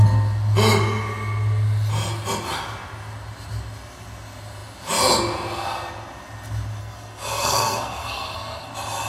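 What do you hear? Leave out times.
Double bass played with the bow.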